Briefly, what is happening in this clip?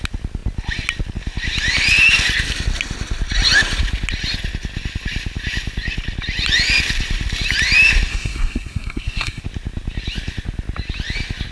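Axial Yeti XL RC truck's electric motor and drivetrain whining in repeated short bursts, pitch rising and falling with the throttle, with scattered sharp clicks over a steady low rumble.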